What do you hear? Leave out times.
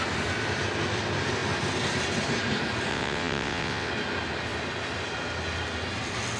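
Freight train of covered grain hopper cars rolling past, with a steady rumble and the clickety-clack of steel wheels over rail joints.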